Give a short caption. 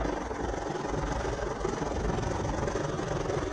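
Automatic car wash heard from inside the car: water jets spraying over the windscreen and bodywork and rotating wash brushes sweeping across the glass, a steady dense rush that shifts in tone a few times as the wash moves through its stages.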